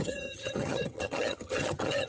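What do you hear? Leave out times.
Minelab Gold Monster metal detector in manual mode giving a steady threshold hum with light chatter as its coil is swept over gravel. Many short crunches and scrapes come from the coil and gloved hand brushing dirt and stones.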